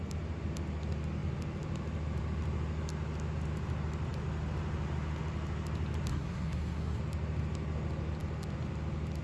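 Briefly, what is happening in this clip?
Long wood fire burning, with scattered sharp crackles and pops over a steady hiss, and a steady low mechanical hum underneath.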